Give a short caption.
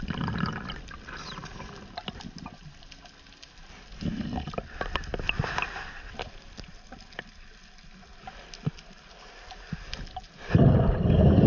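Underwater ambience recorded by a camera below the surface: water moving around the housing with scattered clicks and crackles.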